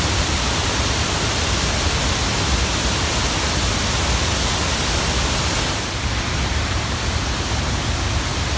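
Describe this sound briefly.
Waterfall in heavy flow.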